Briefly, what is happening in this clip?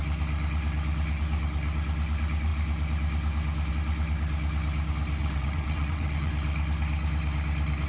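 A 1977 Ford pickup's engine (Explorer trim) idles steadily through its twin tailpipes, giving a deep, even hum.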